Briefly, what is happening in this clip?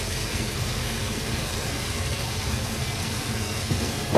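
Shredded cabbage and other vegetables sizzling steadily in a hot wok.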